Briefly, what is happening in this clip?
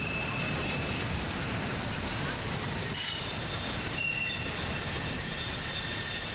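Double-stack intermodal freight cars rolling past on a sharp curve, with a steady low rumble of wheels on rail. Wheel flanges squeal against the rail in thin, steady high tones.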